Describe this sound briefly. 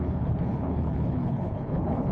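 Hino PDG-KV234N2 city bus running on the road: a steady engine drone over road noise.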